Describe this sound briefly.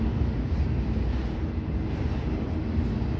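Freight train of enclosed autorack cars rolling past close by.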